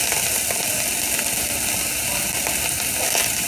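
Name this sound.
frying onions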